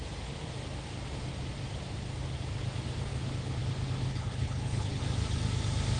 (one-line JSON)
{"title": "Stinging Nettle Trail, Ballwin, Missouri, USA - Stinging Nettle Freight Train", "date": "2020-09-27 10:21:00", "description": "Stinging Nettle Trail. Union Pacific freight train passing in the woods.", "latitude": "38.55", "longitude": "-90.56", "altitude": "137", "timezone": "America/Chicago"}